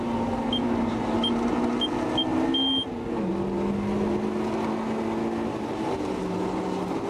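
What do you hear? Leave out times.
Honda S2000's inline-four engine heard from inside the cabin while lapping a race track, its pitch climbing under acceleration and dropping suddenly at each gear change, with road and wind noise underneath. Short high-pitched beeps come and go in clusters.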